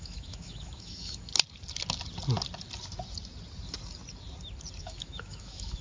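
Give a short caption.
Small birds chirping high and thin over a low steady rumble, with faint light ticks and rustles of a nylon gill net being handled.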